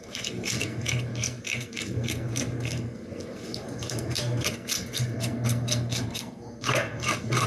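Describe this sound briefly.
Knife blade scraping the scales off a whole mojarra on a plastic cutting board.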